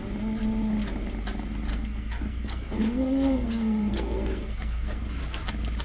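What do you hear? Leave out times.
Kittens growling over a piece of raw meat they are fighting for.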